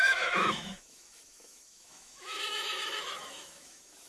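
A horse neighing twice: a loud whinny in the first second, then a second, quieter and longer whinny from about two and a half seconds in.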